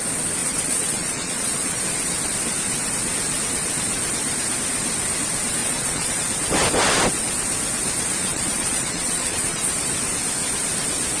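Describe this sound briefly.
Tsudakoma weaving loom running at full speed: a loud, steady mechanical noise with a strong high hiss.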